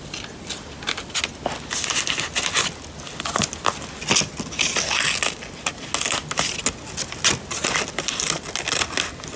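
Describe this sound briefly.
Small pointed scissors snipping a fabric piece with a paper pattern attached, in short irregular crisp snips, with paper and fabric crinkling as the piece is handled.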